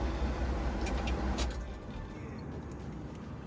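Low rumble of a moving vehicle's engine and road noise, with a few sharp clicks just before one and a half seconds in; the rumble drops away abruptly about two seconds in, leaving a quieter hiss.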